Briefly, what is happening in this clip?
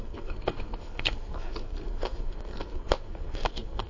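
Close-miked mukbang eating: chewing and slurping noodles and soft hotpot foods, a dense run of short wet mouth clicks and smacks with a few longer, fuller slurps.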